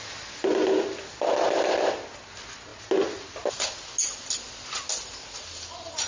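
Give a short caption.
Handling noise from laying large ceramic floor tiles.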